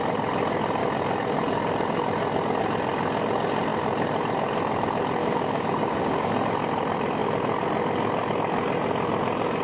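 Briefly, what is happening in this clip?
Boat engine running steadily while the boat is underway.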